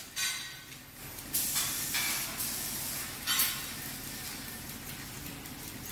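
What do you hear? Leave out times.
Metal PVC molds clinking as they are handled, with long stretches of loud hissing.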